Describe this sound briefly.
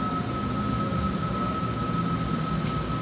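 Inside an LRT-2 light-rail car running on elevated track as it enters a station: a steady rumble of wheels on rails.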